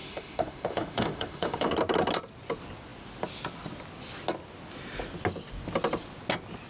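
Locking pliers clicking and scraping on a lawn mower's crankshaft oil seal as the old seal is worked out: a quick cluster of sharp metal clicks, then a few single clicks about a second apart.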